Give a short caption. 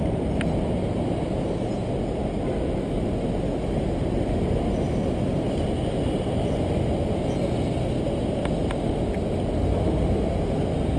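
Steady low rumble of city street traffic picked up by a camera on a moving bicycle, with wind on the microphone.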